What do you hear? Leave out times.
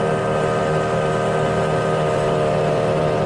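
Motorboat engine running steadily at an even speed, a constant drone with no pauses.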